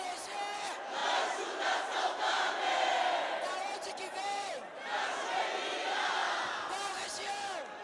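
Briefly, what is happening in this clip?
A large crowd shouting and cheering together in celebration, many voices at once, swelling and dipping in waves, with short sharp sounds scattered through it.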